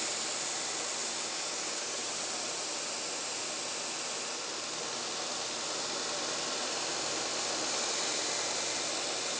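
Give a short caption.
Belt grinder running steadily.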